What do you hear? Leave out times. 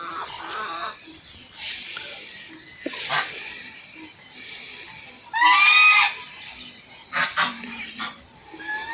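Farmyard poultry calling.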